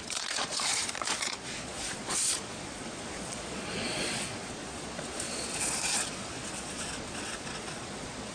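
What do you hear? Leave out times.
Waxed-paper trading-card pack wrapper being torn open and crinkled by hand.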